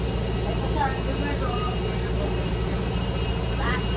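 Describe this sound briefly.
Steady low drone of an airport shuttle bus running, heard from inside its cabin, with other passengers' voices faintly in the background.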